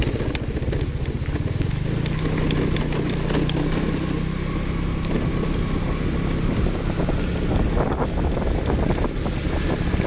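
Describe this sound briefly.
Motorcycle engine running while riding along a road, with wind buffeting the microphone.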